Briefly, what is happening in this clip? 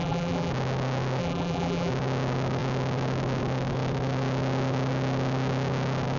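Suzuki V-Strom 250's parallel-twin engine running at a steady cruising speed, with wind and road noise.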